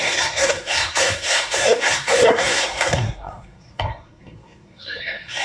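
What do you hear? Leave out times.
Hand saw cutting PVC pipe in quick back-and-forth strokes, in two runs with a short pause between them.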